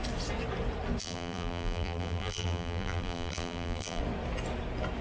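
A few light, irregular clicks of chopsticks tapping against a plate while eating, over a low steady room hum.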